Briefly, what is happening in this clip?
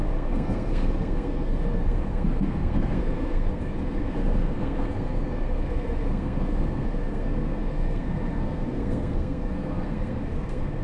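Nagoya Municipal Subway 3000 series train running on the Tsurumai Line.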